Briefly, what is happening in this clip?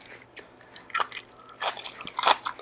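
Close-miked mouth sounds of a person eating stewed oxtail and beef shank kare-kare by hand: chewing and biting meat off the bone.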